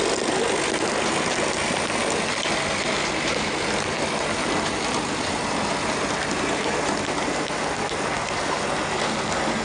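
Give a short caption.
OO gauge model train running on the layout track: the wheels rattle and tick over the rail joints over a low steady motor hum.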